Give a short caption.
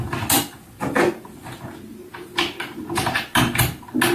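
Clothes hangers clicking and scraping on a wardrobe rail, with fabric rustling, as garments are hung up.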